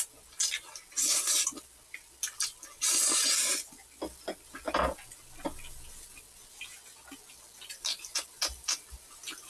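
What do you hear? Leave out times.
Eating sounds.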